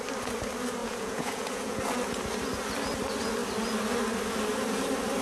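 Honeybees buzzing at a busy hive entrance: a steady, dense hum of foragers coming and going during a strong nectar flow, with a brief louder buzz near the end.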